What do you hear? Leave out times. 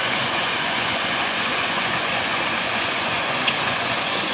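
Small waterfall on a mountain stream, water pouring over rocks into a pool with a steady rush.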